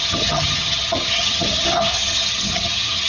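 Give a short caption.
Chopped bell peppers, onion and garlic sizzling in oil in a nonstick frying pan, stirred with a wooden spatula that clicks and scrapes against the pan at irregular moments.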